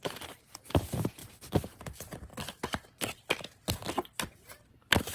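A deck of tarot cards being shuffled by hand: an irregular run of soft card taps and riffles, several a second, with a short pause near the end.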